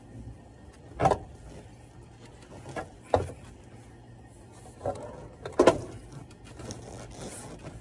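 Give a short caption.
Handling noise from removing a car's rear bench seat.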